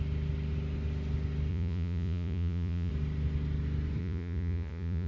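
Engine running steadily with an even hum, powering a pipe-bursting rig that pulls new HDPE pipe through buried 4-inch cast iron pipe.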